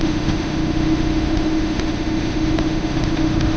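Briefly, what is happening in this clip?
Steady loud hum and hiss with a constant mid-low tone.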